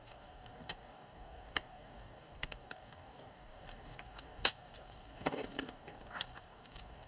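Small plastic clicks and light handling noise as an opened Fluke 88 multimeter's case and circuit board are handled and turned over by hand. One sharp click a little past halfway is the loudest, followed by a brief rustle.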